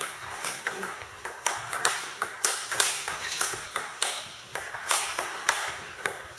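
A table tennis rally: the celluloid-type ball clicks sharply off rubber-covered bats and bounces on the table, about two to three hits a second, each hit ringing briefly in the hall.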